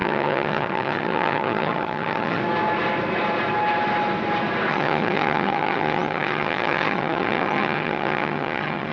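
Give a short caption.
Boeing 777-200's twin jet engines at takeoff climb power, a steady roar with a high whining tone that slowly falls in pitch as the airliner climbs away.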